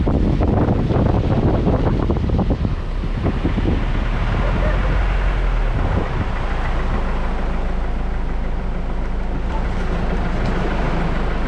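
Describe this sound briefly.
A vehicle driving along wet beach sand, its engine running steadily, with wind buffeting the microphone at the open side window and surf faintly behind.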